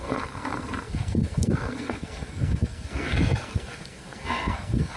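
A pack of African wild dogs tearing at a live antelope: irregular scuffling thumps with short, high animal calls and cries in between.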